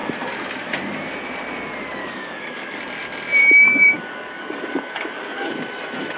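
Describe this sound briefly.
Nissan 240SX rally car running quietly at low speed, heard from inside the cabin, its faint engine note falling slowly as it slows.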